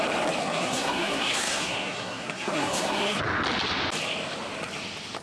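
Skateboard wheels rolling on concrete, heard as a loud, harsh, distorted noise on the camera microphone, with a few sharp knocks of the board.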